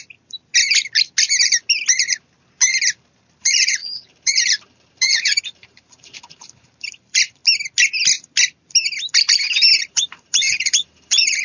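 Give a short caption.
Parrotlet chicks giving rapid, high-pitched begging chirps in fast runs, broken by short pauses, as the hen bends over them to feed them.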